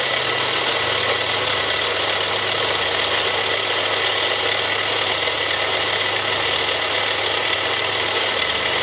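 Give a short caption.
Vertical milling machine running.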